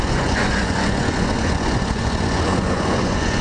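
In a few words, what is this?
go-kart engine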